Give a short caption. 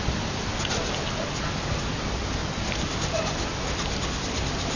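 Hedgehog foraging on bare concrete: faint, irregular scratchy clicks and patter in short clusters, over a low steady hum.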